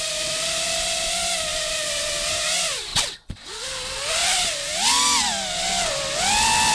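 FPV quadcopter motors whining, heard through the onboard action camera's microphone. The pitch holds steady, drops sharply and breaks off briefly about three seconds in, then rises and wavers with the throttle.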